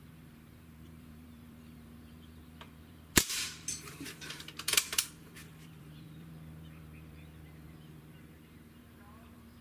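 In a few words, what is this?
air rifle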